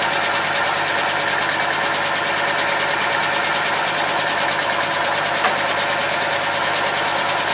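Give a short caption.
Film projector running: an even, fast mechanical whirr.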